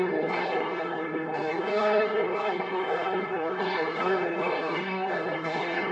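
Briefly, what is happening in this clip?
Church bells ringing together as a partial peal (Teilgeläut), several bells swinging so that their strokes overlap in a continuous, irregular stream over a steady lasting hum.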